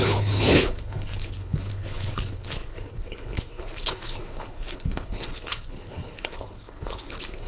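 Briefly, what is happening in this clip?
Eating by hand: wet squelching and clicking as fingers mix rice into oily chicken and egg curry on a plate, with chewing, and a few louder stretches of noise.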